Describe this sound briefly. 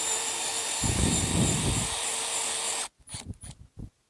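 Cordless drill drilling into the metal tube of a Bimini top frame.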